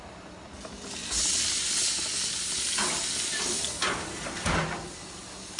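Sous-vide brisket sizzling as it is laid on the hot grates of a gas grill, a hiss that starts about half a second in. A few metal knocks follow as the grill lid is shut, with a heavier thump about four and a half seconds in.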